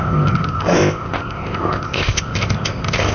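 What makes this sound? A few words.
awning hardware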